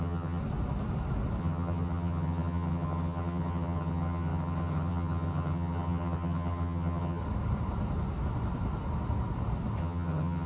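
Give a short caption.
Steady running noise inside the passenger cabin of an E2 series Shinkansen train under way, a low, unbroken rumble from the wheels on the rails and the moving car body.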